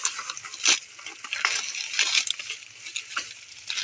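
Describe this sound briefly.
Dry maize husks crackling and tearing as ears of corn are stripped by hand, with dry stalks and leaves rustling, in a run of short irregular rustles.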